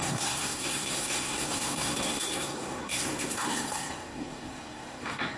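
Metal kitchen utensils and pans clinking and scraping in a busy run of small knocks, which thins out and quietens in the last couple of seconds.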